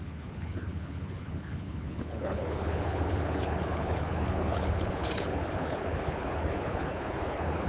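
Insects buzzing steadily at a high pitch. About two seconds in, a broad hiss grows louder and holds.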